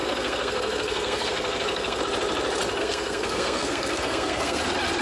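Vehicle engine running steadily at low revs while moving slowly, with a rapid even pulsing that grows slightly louder near the end.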